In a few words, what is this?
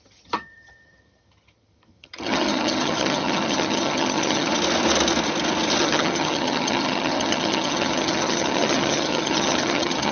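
drill press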